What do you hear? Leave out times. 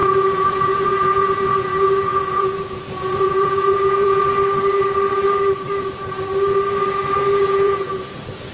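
Replica 1860s steam locomotive (Northern Central No. 17 "York") working toward the listener, its hiss and exhaust growing steadily louder.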